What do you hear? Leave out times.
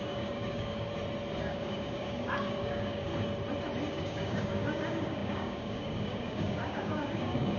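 Freight elevator running as its wire-mesh cage descends: a steady mechanical hum with a constant whine.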